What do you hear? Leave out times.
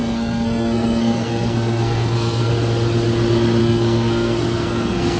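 Hydraulic power unit of a scrap metal shear baler, its electric motor and pump running: a steady drone with a low hum and a few held tones.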